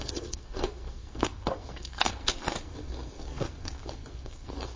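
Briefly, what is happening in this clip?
Close-miked biting and chewing of a crispy hawawshi, a baked flatbread stuffed with spiced minced meat.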